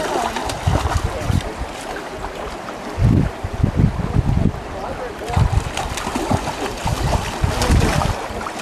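Splashing from a hooked sockeye salmon thrashing at the surface of a fast-flowing river, over the steady rush of the water. Irregular gusts of wind buffet the microphone, with faint voices in the background.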